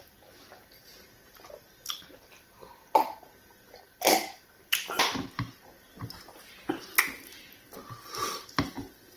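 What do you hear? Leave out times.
Close-miked eating sounds from a mouthful of pounded yam fufu and egusi soup: scattered wet smacks and clicks of chewing and swallowing.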